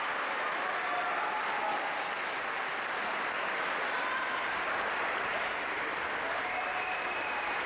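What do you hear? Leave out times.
Audience applauding steadily, with a few voices faintly heard over the clapping.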